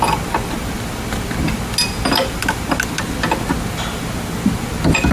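Metal clicks and clinks of a 15/16-inch open-end wrench fitting onto and turning the transmission mount jam nuts as they are tightened to lock the engine's alignment. The clicks come in two clusters, about two seconds in and again near the end, over a steady low hum.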